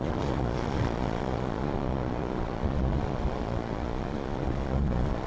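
Surf washing onto a sandy beach, a steady wash of waves, with wind buffeting the microphone in gusts, strongest about two and a half and four and a half seconds in.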